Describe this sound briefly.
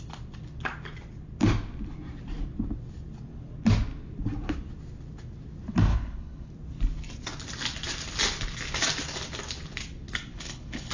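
Cards and packaging handled on a table, giving scattered sharp taps and knocks.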